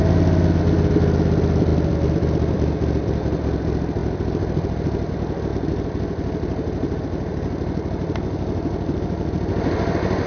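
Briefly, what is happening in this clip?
Suzuki Intruder 800 V-twin engine running while the motorcycle is ridden. It eases to a quieter note for a stretch early on.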